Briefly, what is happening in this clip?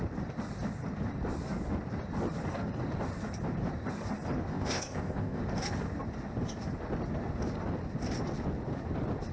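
GWR King class four-cylinder 4-6-0 steam locomotive 6023 'King Edward II' running along the line, heard from the side of its cab as a loud, steady rush of running noise.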